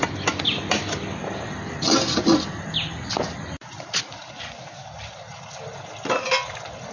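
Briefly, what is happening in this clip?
Aluminium cooking pot and lids clanking and knocking as they are handled over an open wood fire.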